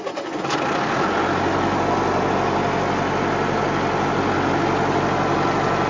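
Tractor engine starting about half a second in and settling into a steady idle, heard from inside the cab.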